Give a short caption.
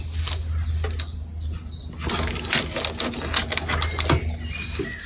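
Motorcycle drive chain clinking and rattling as its links are worked by hand onto the steel rear sprocket. It comes as irregular runs of sharp metallic clicks.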